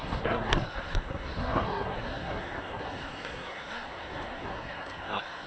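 Outdoor ballpark ambience: wind rumbling on the microphone, faint distant voices, and two sharp knocks about half a second in.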